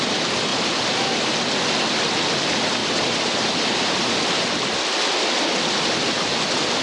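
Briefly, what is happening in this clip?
Whitewater rapids rushing steadily over boulders, with the creek running at about 1820 cfs. It makes a loud, unbroken wash of water noise.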